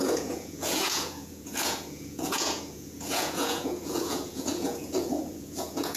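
A spoon scraping and pressing thick blended orange pulp against a stainless steel mesh strainer, in repeated strokes about once a second, to force the juice through.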